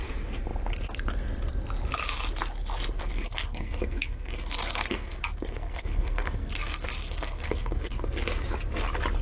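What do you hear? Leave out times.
Two people biting into and chewing fried chicken sandwiches and chicken nuggets close to the microphone, with frequent short crunches, over a steady low hum.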